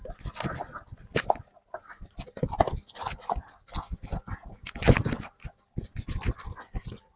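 A Dalmatian eating dry kibble from a plastic slow-feeder bowl: irregular crunching and clicking of kibble and teeth against the bowl, with one louder clatter a little past halfway.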